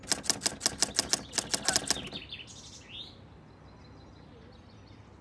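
A quick run of about a dozen sharp typewriter-key clicks over two seconds, then a few short rising bird chirps.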